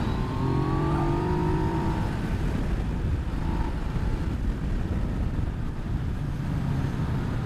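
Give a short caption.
Yamaha MT-09's inline three-cylinder engine running under way, its note rising and falling with the throttle, over steady wind rush on the on-bike microphone.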